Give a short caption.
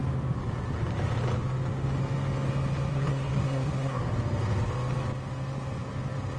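Snowmobile engine running steadily at speed, heard from on board. Its pitch dips and recovers a few times.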